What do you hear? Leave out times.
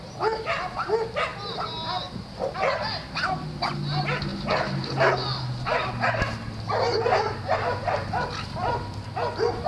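A pack of small dogs barking and yapping over one another in a steady, overlapping chorus.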